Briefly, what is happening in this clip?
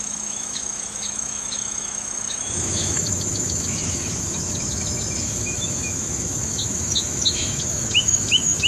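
A steady high-pitched insect chorus of crickets, with short bird chirps over it.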